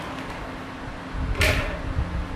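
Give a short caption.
Scattered light clicks and knocks.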